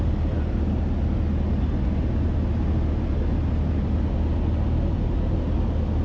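Maule light aircraft's piston engine and propeller running steadily, heard inside the cabin as an even low drone with rushing air over it.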